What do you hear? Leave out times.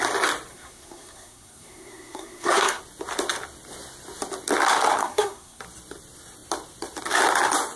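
A rabbit nosing and shoving a clear plastic tub of dried cranberries around on a rug.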